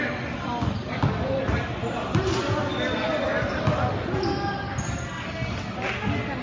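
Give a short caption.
Basketball game sounds in an echoing gym: a ball bouncing on the court amid the voices of players and onlookers.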